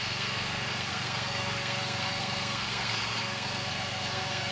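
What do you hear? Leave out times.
Honda engine of a towable backhoe running steadily, powering the hydraulics as the boom and bucket are worked.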